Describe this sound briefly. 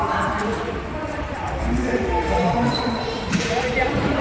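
Indistinct voices of people talking in a large hall, with a few dull thumps like footsteps on a hard floor.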